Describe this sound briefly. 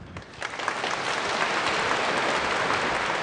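Large audience applauding.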